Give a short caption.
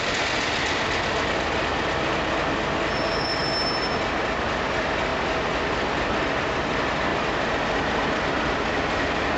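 ALCO-built Renfe 321-series (ex-2100) diesel locomotive running as it hauls a train slowly past, its engine's low drone growing stronger as it comes close, with some wheel squeal from the rails.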